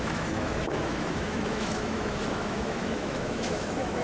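A car's engine running at low speed as it rolls up and stops, a steady low rumble. A single sharp click or knock about a second in.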